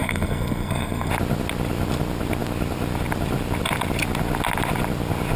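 Scattered sharp clicks and crackles over a low steady rumble: a single click near the start, another a little before two seconds in, a quick cluster about four seconds in, and a pair shortly before the end.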